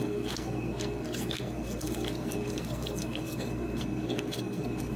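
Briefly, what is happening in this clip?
Gloved hands pinching and rolling bread dough into balls: soft squishing with small crinkles and ticks from disposable gloves, scattered irregularly, over a steady hum.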